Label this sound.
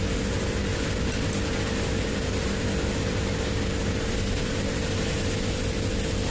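background noise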